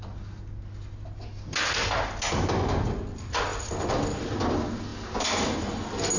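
A large metal sliding door rolling open on its overhead track: it starts about one and a half seconds in with a loud rumbling, clattering scrape, with a sharp clank about five seconds in.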